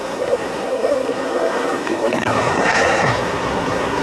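A bird calling in a series of low, soft, hooting coos in the first half, followed after a couple of seconds by a short rush of rustling noise.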